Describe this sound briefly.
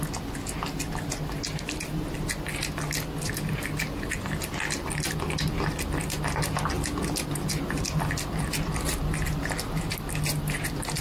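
A cat eating soft food up close: a steady run of small wet clicks and smacks from its chewing and licking, with a few louder clicks, over a faint steady low hum.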